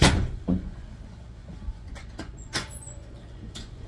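Sliding glass door being worked: a loud knock about a quarter second in and a smaller one just after, then a few light clicks.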